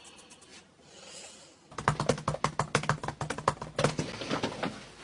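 Typing on a MacBook laptop keyboard: a quick run of key clicks starting about one and a half seconds in and lasting about three seconds, trailing off near the end.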